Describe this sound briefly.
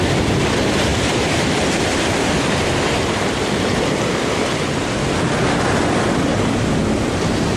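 Surf surging and washing between the boulders of a rock breakwall, a steady rush of breaking water.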